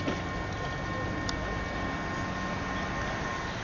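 Premetro light-rail tram moving off along the track, with a steady high-pitched whine that stops shortly before the end, over a constant rumble of street traffic; a car passes close near the end.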